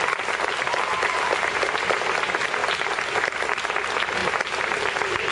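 Audience applauding in a school gymnasium: many hands clapping together, starting suddenly and holding steady.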